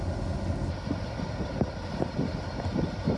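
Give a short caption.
Diesel-electric locomotive idling, a steady low engine rumble.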